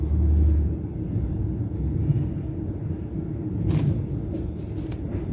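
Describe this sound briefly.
Passenger train running, heard from inside the carriage.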